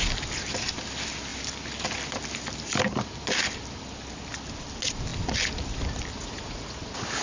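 A few sharp knocks and clacks over a steady background hiss, the loudest about two and a half seconds in, followed closely by a second and then two smaller ones a couple of seconds later.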